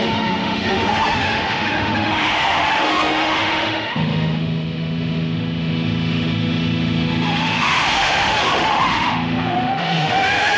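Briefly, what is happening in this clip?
Car engines running hard as a Sunbeam Alpine convertible and a pursuing black car race along a dirt road, with tires squealing and skidding several times.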